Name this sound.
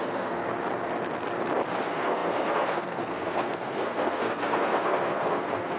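wind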